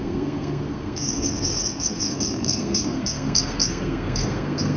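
Insect chirping: a run of short, very high-pitched pulses about four a second, starting about a second in and growing sparser near the end.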